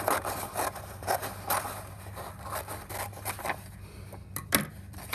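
Scissors cutting through folded paper in a run of short snips, trimming the extra strip off a diagonally folded sheet, with paper rustling as it is handled. A couple of sharper clicks come near the end.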